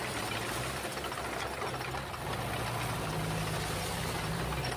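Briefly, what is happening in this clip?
Diesel engine of a Komatsu bulldozer running under load, with steady metallic rattling and clatter over the engine note.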